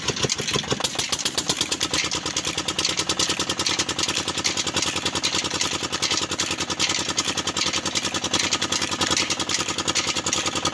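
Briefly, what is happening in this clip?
Old diesel engine running steadily just after being started, with a rapid even beat, turning the flat belts and pulleys of a wood-cutting machine.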